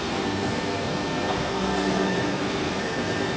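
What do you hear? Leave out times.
Jinan Quick K1325AT automatic-tool-change CNC router running, its spindle routing a wooden panel: a steady high whine over a continuous loud machine noise.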